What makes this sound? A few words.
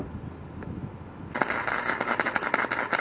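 welder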